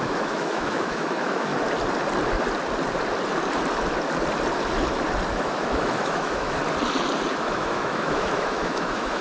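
Shallow, clear river running over a stony bed: a steady rush of water through riffles.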